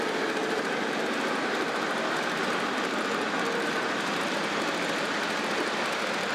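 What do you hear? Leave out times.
G scale model train, a diesel locomotive pulling tank cars, rolling along the track with a steady rumble of wheels and motor.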